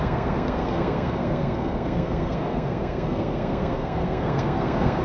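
Steady running drone of a Scania R440 truck at motorway cruising speed, heard from inside the cab: the 13-litre engine with tyre and wind noise, even and unchanging.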